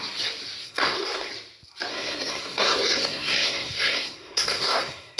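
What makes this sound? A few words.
spoon stirring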